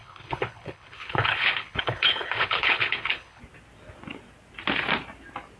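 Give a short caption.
Handling noise.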